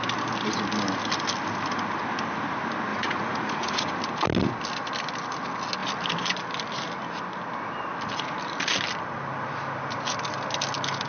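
Plastic candy-bar wrappers crinkling and rustling as they are handled, with scattered small clicks over a steady background hum. A sharp knock about four and a half seconds in and another about nine seconds in.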